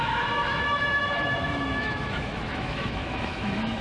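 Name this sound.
voice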